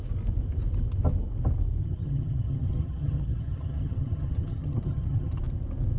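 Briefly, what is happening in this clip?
Bicycle rolling over a wooden boardwalk, rattling with scattered knocks as the tyres cross the planks, under a steady rumble of wind on the microphone.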